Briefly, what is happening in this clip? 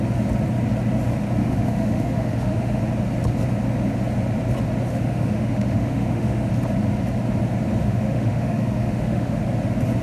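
Steady low mechanical hum with a few faint light knocks.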